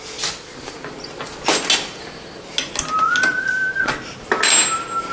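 Sharp metal clicks and knocks of small parts being handled at a bench drill's chuck, the loudest about four and a half seconds in. Between them someone whistles two long, nearly steady notes, each about a second long.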